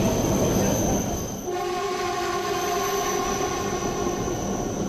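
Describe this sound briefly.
E5 series Shinkansen train pulling into the platform and rolling slowly past, with a steady rushing noise.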